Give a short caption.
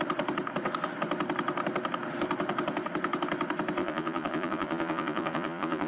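A pulsar's radio signal converted into sound.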